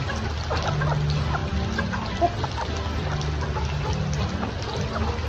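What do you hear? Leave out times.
Chickens clucking in short scattered calls, over a steady low hum.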